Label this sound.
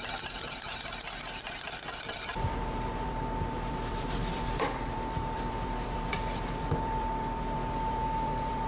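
pouring liquid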